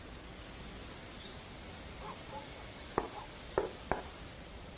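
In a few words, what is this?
door knock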